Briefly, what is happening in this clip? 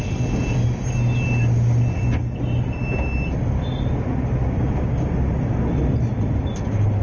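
Road noise inside a Volvo 8400 city bus in traffic.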